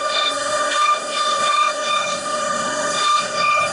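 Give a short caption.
CNC router spindle whining steadily at a high pitch as its bit cuts relief carving into a wooden panel, with a hiss of chips being thrown.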